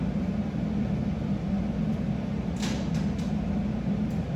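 Steady low hum of room noise, with a brief faint scrape about three seconds in and a light tick near the end.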